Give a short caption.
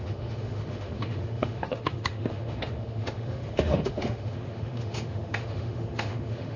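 Wooden utensils clicking and scraping against a pan while stir-fried noodles and vegetables are tossed.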